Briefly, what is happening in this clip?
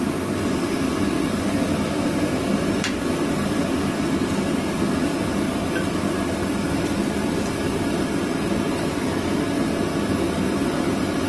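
Gas forge burner running with a steady rushing noise.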